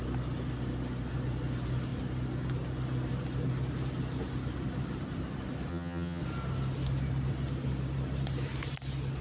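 Engine and road noise heard from inside a moving vehicle on a wet road: a steady low drone under an even hiss. There are a few sharp clicks near the end.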